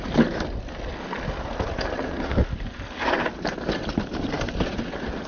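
Cannondale Trail SL4 mountain bike rolling downhill on a dirt forest trail. Tyre noise runs continuously, with irregular knocks and rattles from the bike as it goes over the ground.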